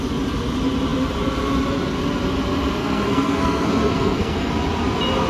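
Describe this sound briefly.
Red DB Regio train pulling into the station, its running noise growing steadily louder as it approaches.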